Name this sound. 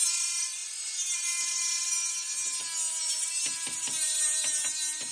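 power saw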